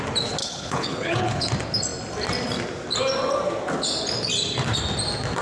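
Basketball bouncing on a hardwood gym floor a few times, with sneakers squeaking as players run the court, echoing in the gym.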